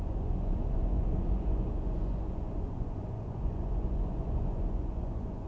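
Steady low road and engine rumble inside a moving car's cabin, with no sudden sounds.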